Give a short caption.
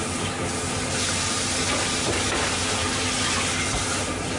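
Steady electrical hum of an induction cooktop.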